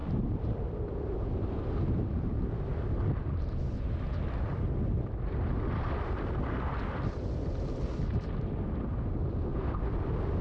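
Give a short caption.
Heavy wind rumble on the microphone during a downhill ski run.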